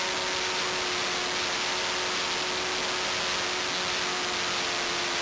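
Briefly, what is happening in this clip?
O.S. 95V model aircraft engine running, heard on board with air rushing past.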